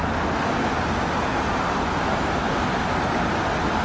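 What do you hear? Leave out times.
Steady road traffic on a busy multi-lane city street, with cars passing.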